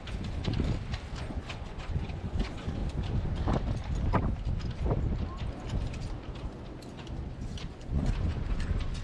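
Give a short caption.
Cavalry horses' hooves clip-clopping now and then on a gravel parade ground as the mounted troopers' horses stand and shift, with voices in the background.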